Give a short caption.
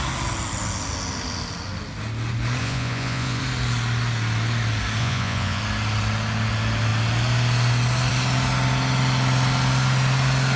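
Vintage diesel tractor engine pulling hard under load against a weight-transfer sled.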